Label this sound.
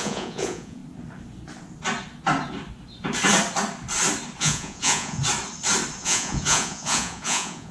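hand tool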